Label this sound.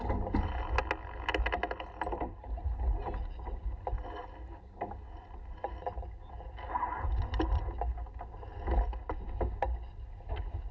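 sailboat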